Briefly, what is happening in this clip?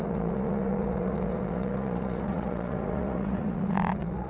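Car engine heard from inside the cabin, pulling hard under acceleration.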